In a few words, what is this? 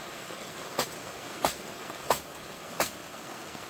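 clicks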